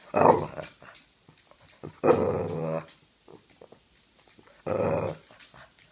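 Boston terrier giving three short growly barks, the middle one drawn out longest, demanding that the ball be thrown.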